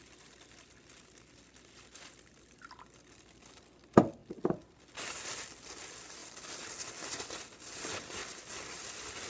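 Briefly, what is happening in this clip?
Water poured from a plastic cup into a thin plastic bag, with the bag crinkling as it is handled and fills.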